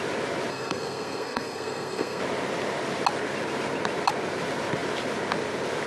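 A handful of sharp taps on a touchscreen at uneven intervals, three of them louder, over a steady faint hiss of microphone noise.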